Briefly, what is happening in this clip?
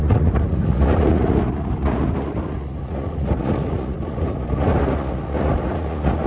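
Wind buffeting the microphone of a camera riding on a moving motorbike: a loud, gusty rumble that swells and eases.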